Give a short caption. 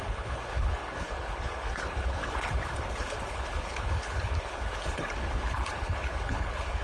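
River water rushing and lapping around a drifting raft, with wind buffeting the microphone in a low, gusting rumble. A few short, sharp slaps stand out.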